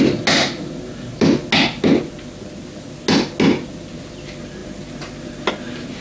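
Sharp wooden knocks in quick groups of three, three and two, each dying away fast, then one lighter knock a couple of seconds later: carving strikes on a block of wood.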